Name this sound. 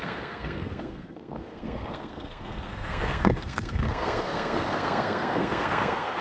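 skis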